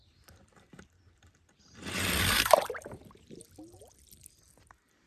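A small toy car slides down a plastic slide and plunges into water with a splash about one and a half to two and a half seconds in, followed by a few short bubbly gurgles.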